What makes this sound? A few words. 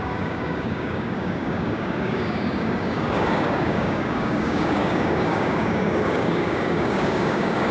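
subway train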